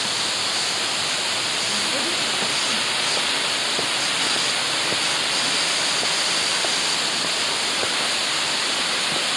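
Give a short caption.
A waterfall's steady rushing: an even, unbroken hiss of falling water.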